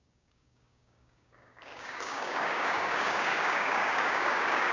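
A hush, then audience applause breaks out about two seconds in, swells quickly and holds steady.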